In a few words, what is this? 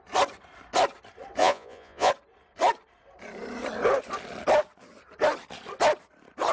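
dog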